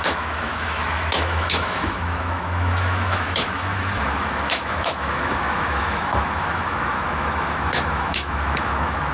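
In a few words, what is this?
tandoor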